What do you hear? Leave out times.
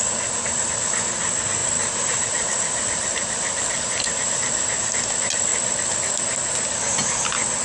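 Small sharp clicks and taps at irregular intervals from a hex key and its screws as the screws are worked out of a TacStar side saddle's plastic shell holder on a Mossberg 500 shotgun. Under the clicks runs a steady, high-pitched insect drone.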